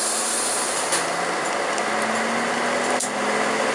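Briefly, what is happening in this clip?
Karosa B731 city bus's diesel engine and drivetrain heard from inside the bus while it drives.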